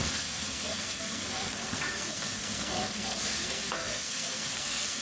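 Spiced masala sizzling on a large flat griddle as a metal spatula stirs and scrapes it across the hot surface. A sharp ringing clink of the spatula on the griddle comes right at the start and again about three and a half seconds in.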